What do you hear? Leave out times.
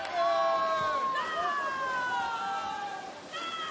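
Spectators cheering on racing swimmers.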